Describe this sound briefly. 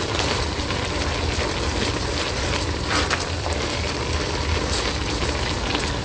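Stir-fried noodles, cabbage and shrimp sizzling steadily in a wok with a little bubbling sauce as a slotted spatula tosses them, with a few soft clicks of the spatula against the pan.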